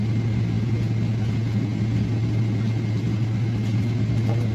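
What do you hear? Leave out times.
Airliner cabin noise while taxiing after landing: a steady low engine and air-system hum with a thin, steady high whine running through it.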